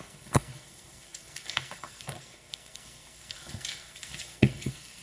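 Papers being handled and gathered on meeting tables, with scattered light knocks and clicks; the two loudest knocks come about half a second in and near the end.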